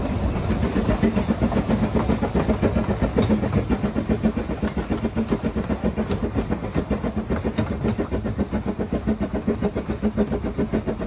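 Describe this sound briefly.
Narrow-gauge steam locomotive running, heard from its own footplate.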